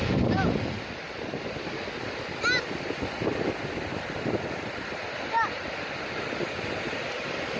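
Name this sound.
surf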